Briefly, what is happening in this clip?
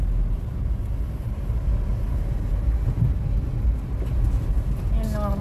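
Car cabin noise while driving: a steady low rumble of engine and road heard from inside the moving car.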